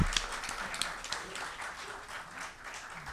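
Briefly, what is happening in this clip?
Applause: many hands clapping, fading gradually as it dies down.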